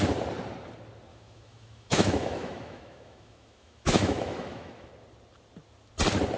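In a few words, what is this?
shotgun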